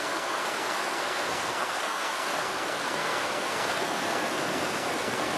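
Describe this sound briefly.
Fast mountain river rushing over rapids and boulders: a loud, steady whitewater rush.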